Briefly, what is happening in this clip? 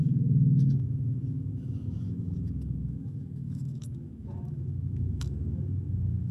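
Turtle eggshell being cracked and peeled away by fingers: small crunching and clicking snaps.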